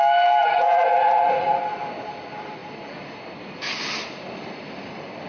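Whistle of the LNER Peppercorn A1 steam locomotive 60163 Tornado, two loud blasts of several notes sounding together, the second tailing off. A short hiss of steam about three and a half seconds in.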